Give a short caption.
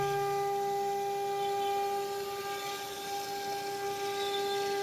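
CNC router spindle running with a steady high-pitched whine at one pitch.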